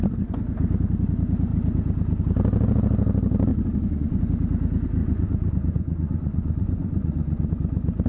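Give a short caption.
Triumph Scrambler 1200 XC's 1200 cc parallel-twin engine running in city traffic.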